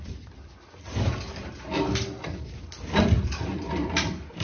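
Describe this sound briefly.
Hammer and chisel working a slit 2-inch copper male adapter out of a threaded fitting. There are two separate hard knocks early on.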